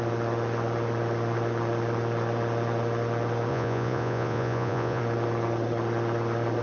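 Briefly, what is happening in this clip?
Osprey 2 amphibious seaplane's piston engine and propeller droning steadily at cruise power, heard from inside the cockpit, with a constant low hum and no change in pitch.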